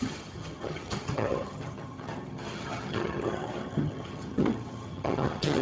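An oven door opening and a baking sheet sliding out on the oven rack: a few knocks and scrapes, the loudest sharp knock just before the end, over a low steady hum.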